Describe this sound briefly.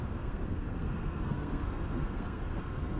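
Honda XRE300's single-cylinder engine running steadily at a cruise of about 75 km/h, under steady wind rush on the microphone.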